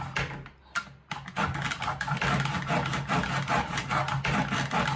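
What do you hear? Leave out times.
Handsaw cutting a thin wooden strip in a plastic miter box, in quick back-and-forth strokes.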